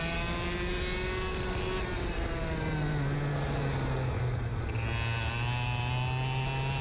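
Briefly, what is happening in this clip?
A 100cc racing kart's two-stroke engine on a fast lap, heard from onboard. Its pitch climbs steadily along the straights and drops back sharply for the corners, several times over.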